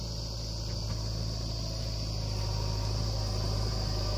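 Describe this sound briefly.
Diesel engines running steadily: a tractor idling close by, with a backhoe loader working as it loads soil into the tractor's trolley.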